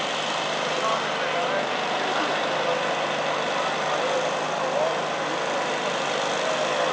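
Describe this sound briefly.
Small engines idling steadily under a background of crowd chatter.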